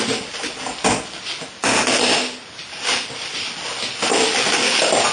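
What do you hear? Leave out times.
Cardboard box being nosed and pushed about on a tiled floor by a small dog: irregular knocks and scrapes.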